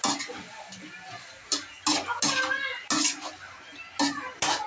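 A metal spatula clanking and scraping against a steel wok while stir-frying chicken pieces, about eight sharp clanks spread unevenly, some ringing briefly.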